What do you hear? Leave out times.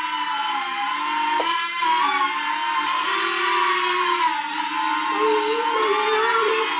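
Air Hogs Millennium Falcon toy quadcopter's small electric motors and propellers whining in flight, the pitch wavering up and down as the throttle is worked.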